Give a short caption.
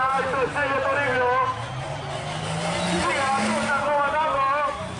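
A 4x4 truck's engine revving up and down in the mud, its pitch rising and falling over and over, under a man's voice talking over a loudspeaker.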